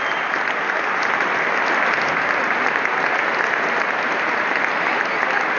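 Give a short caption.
Large stadium crowd applauding steadily, dense clapping with many voices mixed in.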